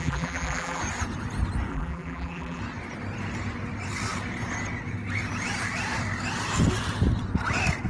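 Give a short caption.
Radio-controlled trucks driving on gravel: the small electric motors and gears whine and the tyres rustle over the loose surface. A few sharp knocks stand out.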